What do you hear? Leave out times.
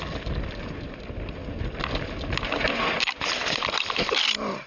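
Mountain bike rattling down a rough, rocky dirt trail, with tyres crunching over rock and gravel and wind on the microphone.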